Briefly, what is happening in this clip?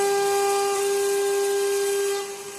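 CNC router spindle whining at a steady high pitch while its V-bit engraves a wooden door panel.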